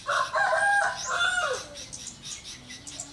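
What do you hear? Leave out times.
Zebra dove cooing.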